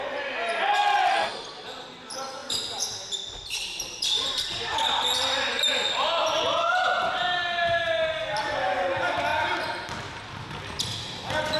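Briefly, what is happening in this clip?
Live game sound in a gym: a basketball bouncing on the hardwood floor in repeated sharp knocks as it is dribbled, with players' indistinct shouts ringing in the large hall.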